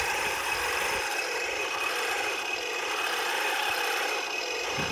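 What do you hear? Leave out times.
Heng Long 1:16 scale RC tank driving, its small electric drive motors and gearboxes whirring while the plastic tracks rattle and scrape over loose gravel and stones.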